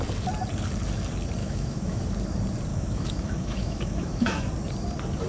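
Steady low outdoor background rumble with a few faint clicks and one sharper click about four seconds in.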